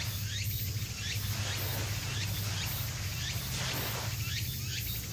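Outdoor ambience: a steady low hum under a rushing noise that swells and fades, with several short falling bird chirps and a high insect buzz pulsing in regular beats.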